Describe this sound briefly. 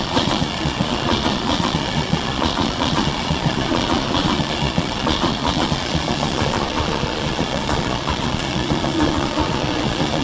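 Class 390 Pendolino electric train passing close by, with a steady run of wheel clicks over the rail joints under the rush of the carriages going past.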